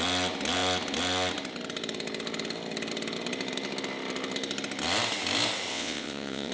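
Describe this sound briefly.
Baumr-AG PRO two-stroke petrol chainsaw started from cold with the recoil starter.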